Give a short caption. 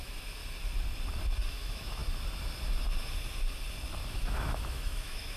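Gusty low rumble of wind and propeller wash on the microphone, over a faint steady high whine from the Parrot AR.Drone 2.0 quadcopter's electric motors in flight.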